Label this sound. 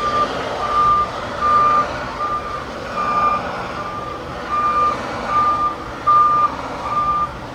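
reversing alarm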